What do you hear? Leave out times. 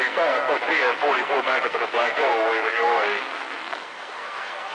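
Voices of other CB operators coming in over a CB radio's speaker, too unclear for the words to be made out.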